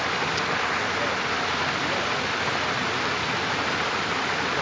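Steady, even rushing noise at a constant level.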